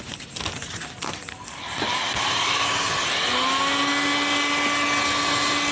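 A few sharp clicks and taps, then an electric heat gun starts about two seconds in. Its fan rises to a steady whine over a rush of blown air while heating vinyl wrap film.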